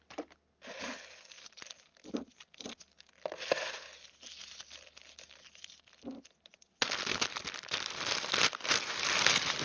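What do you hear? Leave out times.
ASMR handling sounds close to the microphone.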